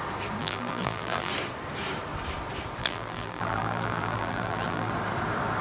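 Paintbrush scratching over a corrugated metal roof as wood stain is brushed on, a run of short scratchy strokes. About three and a half seconds in, the strokes give way to a steady low hum.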